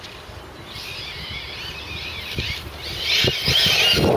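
Brushless electric motor and drivetrain of a 1/8-scale Losi 8ight RC car whining, the pitch wavering up and down with the throttle, faint at first and loudest near the end. A few dull thumps come in the last couple of seconds as it runs over bumpy grass.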